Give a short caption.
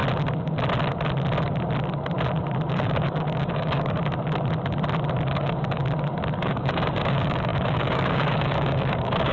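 Downhill mountain bike ridden fast over a rough dirt trail: a loud, steady rush of wind on the microphone with constant rattle and rumble from the bike.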